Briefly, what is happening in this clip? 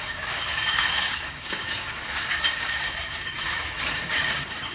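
Steel rotavator blades tumbling inside a rotating perforated steel drum: a continuous metallic clatter and clanking of many blades striking each other and the drum wall, swelling and easing unevenly as the load turns over.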